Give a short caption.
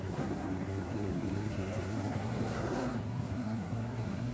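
Several ministock race cars' four-cylinder engines running together on a dirt oval, a steady loud mix of engines.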